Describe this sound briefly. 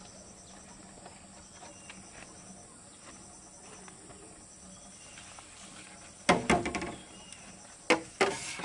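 Steady high-pitched insect chorus, with a few knocks and rustles of handling breaking in.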